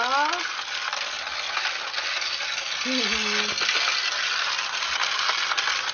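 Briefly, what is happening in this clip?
Battery-operated toy train running along a plastic track: a steady mechanical rattle of its small motor and plastic wheels on the track.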